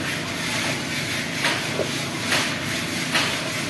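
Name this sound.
cat eating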